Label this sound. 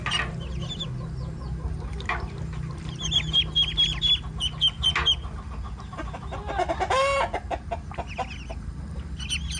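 duckling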